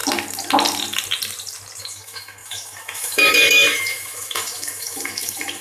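Oil sizzling around fried onions and a ginger-garlic-green-chilli paste in an aluminium pot, with a metal spoon clinking and scraping against the pot. A louder pitched, ringing sound stands out about three and a half seconds in, and a smaller one about half a second in.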